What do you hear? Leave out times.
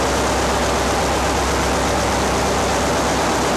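Loud, steady machinery noise of a ship's engine room, a dense even din over a constant low hum.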